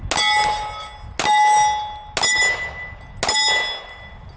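Kahr PM45 .45 ACP pistol fired four times, about a second apart. Each shot is followed at once by the clear ring of a steel plate target being hit, fading over about a second.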